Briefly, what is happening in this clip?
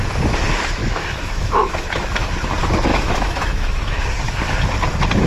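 Wind buffeting the microphone in a steady rumble.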